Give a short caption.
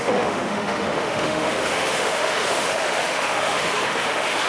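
Long-reach demolition excavator crunching through a concrete apartment block with its hydraulic crusher, concrete cracking and rubble clattering down over the machine's running engine. Short squealing tones come and go throughout.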